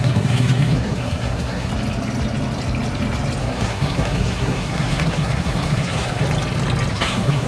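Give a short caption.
Broth boiling in a large stainless-steel stockpot: a steady bubbling, watery hiss with a constant low hum underneath.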